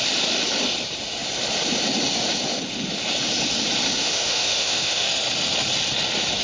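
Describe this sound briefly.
Skis carving and scraping over packed snow on a downhill run.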